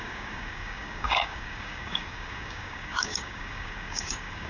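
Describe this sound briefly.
Computer mouse button clicks, each a quick press-and-release pair, three pairs in all.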